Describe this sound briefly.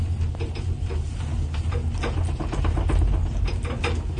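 Ride noise inside a 1977 Zremb elevator car travelling down: a steady low rumble with repeated bursts of clicking and rattling.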